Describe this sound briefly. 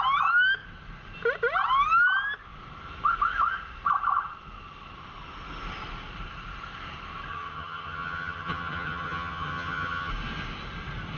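Ambulance siren wailing steadily, its pitch slowly rising and falling, over the rumble of the motorbike and the road.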